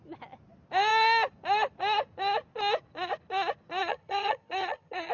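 A woman laughing hard: a long high-pitched peal about half a second in, then a run of short, quick 'ha' bursts at about three a second.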